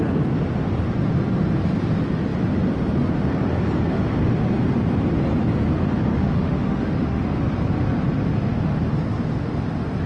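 Twin-engine widebody jet's engines running at high power as it speeds down the runway, a steady low rumble heard through terminal glass that fades slowly near the end as the aircraft pulls away.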